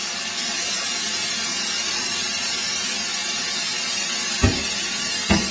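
Two heavy, dull thuds about a second apart near the end as the firebrick bloomery furnace's wall is struck to break it open for the bloom, over a steady rushing hiss from the burning furnace.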